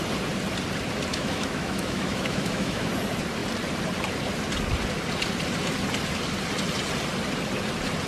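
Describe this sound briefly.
Steady rain falling on a wet tarmac road and pavement, a constant hiss with faint scattered drop ticks and two brief low thumps.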